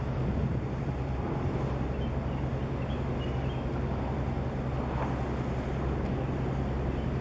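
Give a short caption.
Steady low drone of a passing container ship's engines, with wind buffeting the microphone and a wash of water.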